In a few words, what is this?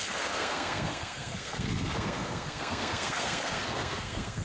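waves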